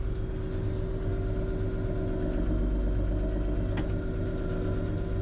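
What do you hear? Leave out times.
John Deere 5075M tractor's four-cylinder diesel engine running steadily without revving, heard from inside the closed cab, with a few short sharp clicks now and then.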